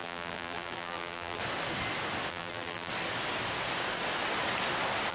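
Heavy rain pouring down steadily, with water streaming off the roof edge.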